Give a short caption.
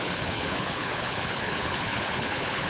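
Bronx River waterfall: water pouring over a low weir and churning into white water below, a steady, unbroken rush.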